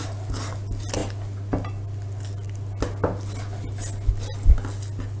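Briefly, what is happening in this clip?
Kitchen knife cutting through pork spare ribs, knocking against a wooden cutting board with about a dozen short, irregularly spaced knocks. A steady low hum runs underneath.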